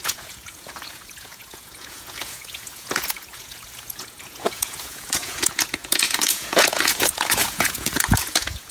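Thin trickle of water splashing over creek-bed rocks, with irregular sharp splashes and knocks that come thickest between about five and a half and eight and a half seconds in.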